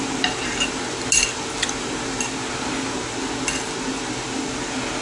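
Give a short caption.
Metal fork clinking and scraping against a plate as noodles are twirled onto it: a handful of sharp clicks.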